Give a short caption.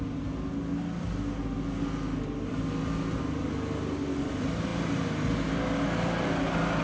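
Toyota LandCruiser 70 Series four-wheel drive's engine running steadily under load as it crawls over deep ruts on a steep dirt track.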